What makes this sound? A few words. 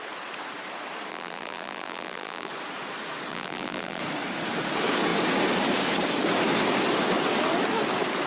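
ocean waves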